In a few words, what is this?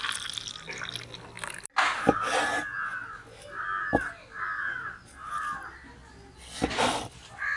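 crow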